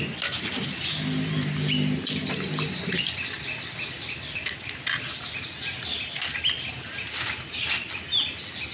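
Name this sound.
egg cracking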